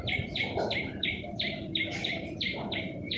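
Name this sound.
bird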